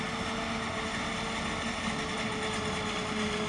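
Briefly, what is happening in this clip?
Claas Jaguar 870 forage harvester chopping maize, with a Fendt 714 tractor hauling the silage trailer alongside. A steady machine drone with a high whine over it, growing gradually louder as the machines draw closer.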